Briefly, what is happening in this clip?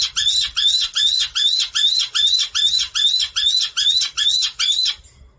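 Black-headed caique screaming.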